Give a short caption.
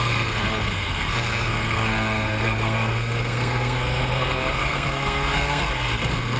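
Formula 3 single-seater's engine heard from the cockpit, running at speed.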